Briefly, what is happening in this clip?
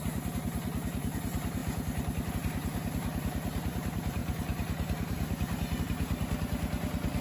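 Assembled band sawmill running steadily while its blade rips lengthwise through a large timber beam. A constant mechanical drone from the saw's drive is mixed with the hiss of the cut.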